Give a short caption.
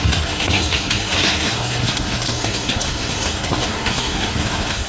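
Hoofbeats of Gypsy Vanner horses galloping and cantering around a dirt paddock: a quick, irregular run of thuds and clicks. A steady low rumble of wind on the microphone lies beneath.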